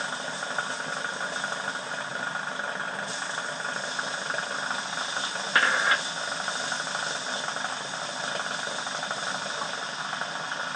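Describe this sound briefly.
Minced garlic sizzling in hot oil in a stainless steel wok, over a steady mechanical hum.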